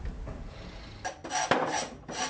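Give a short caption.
Hand tools scraping and rubbing on bare wood: small scrapers, sandpaper and a brass wire brush working old paint out of the cracks and corners of a wooden chest of drawers.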